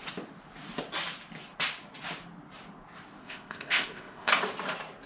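Scattered clicks and knocks of hand tools being handled, as a small socket extension is fetched from the tool chest.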